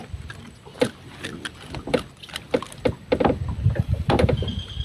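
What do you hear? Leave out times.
Paddle strokes and knocking on a small boat's hull and deck, with water sloshing underneath.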